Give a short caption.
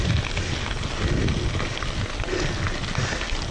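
Mountain bike tyres rolling over a loose gravel road: a steady crunching hiss dotted with many small crackles of stones, over a low rumble of wind on the microphone.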